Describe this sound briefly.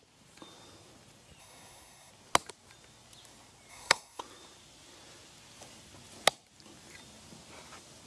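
Blunt axe chopping into a plum tree stump.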